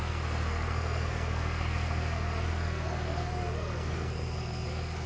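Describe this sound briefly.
Engines of pickup trucks rolling past at a crawl.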